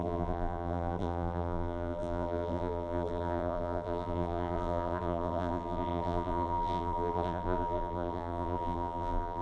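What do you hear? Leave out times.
CSR electric multiple unit running, heard from inside the passenger car: a steady rumble of wheels and running gear under the whine of the electric traction drive.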